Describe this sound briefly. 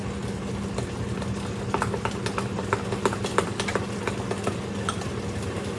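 Hoe cakes frying in oil in a pan.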